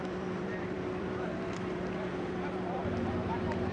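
Wheeled excavator's diesel engine running steadily at idle, a deeper engine note joining about three seconds in, with voices chattering in the background.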